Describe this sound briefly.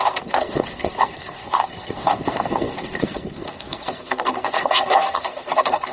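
Stiff-bristled brush scrubbing a wet plastic Nissan hubcap: a dense, scratchy rasp full of small clicks.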